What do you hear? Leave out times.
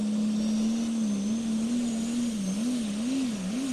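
Modified diesel pulling truck's engine at full throttle under the sled's load.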